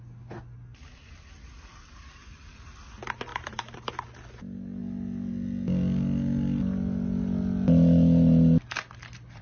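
Plastic or paper rustling and tapping as a tattoo station is set up, then a rotary tattoo pen buzzing with a steady pitched hum for about four seconds, stepping louder and higher about once a second as it is turned up, and cutting off suddenly.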